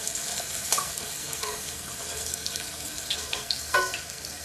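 Sliced onions sizzling in hot oil in a pressure cooker while being stirred with a wooden spatula, with a few short scrapes and knocks of the spatula against the pot, clearest about a second in and near four seconds.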